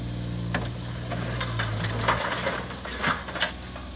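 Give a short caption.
Skid-steer loader engine running under changing load as the machine drives over and crushes a collapsed above-ground pool, with repeated crunching and cracking of the pool's metal walls and frame.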